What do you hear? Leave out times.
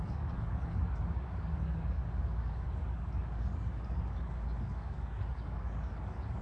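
Diesel locomotive running, a steady low engine drone over rumbling train noise.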